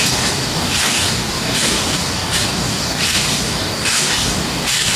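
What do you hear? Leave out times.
Insect calling outdoors.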